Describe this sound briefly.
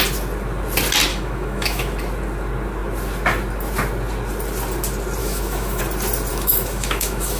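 Handling noise from the finished ribbon door hanging.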